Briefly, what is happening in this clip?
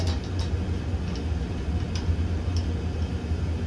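Light metallic clicks and taps as a new V-belt pulley is seated on its tapered bushing on the blower shaft and its three bolts are started by hand, over a steady low machinery hum.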